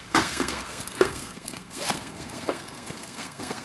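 Footsteps of slide sandals on a wooden floor, a few short irregular knocks, followed by the rustle of a fabric backpack being handled.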